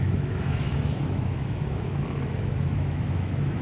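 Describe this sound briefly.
Steady rumble of city road traffic.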